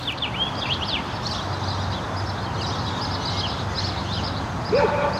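Outdoor ambience: small birds chirping repeatedly over a steady background hiss, with a brief louder pitched call about four and a half seconds in.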